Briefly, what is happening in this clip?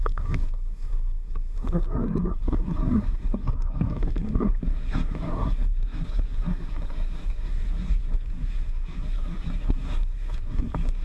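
Wind rumbling steadily on the microphone, with water rushing and splashing under a windsurf board planing across choppy water.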